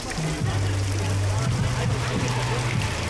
Odonien, Hornstr., Köln - water sculpture, concert
Odonien, a self organized art space, Köln, metal sculpture fountain, one man concert in the background
(Sony PCM D50, Primo EM172)
20 August, 20:00